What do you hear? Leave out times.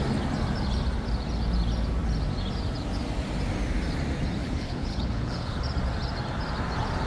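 Outdoor city street noise: a steady rumble of passing traffic.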